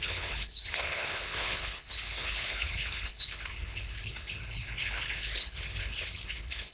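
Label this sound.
bird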